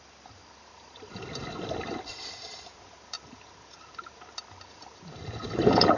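Water swishing and bubbling around a submerged camera's waterproof housing, rising in two swells, the second and louder one about five and a half seconds in.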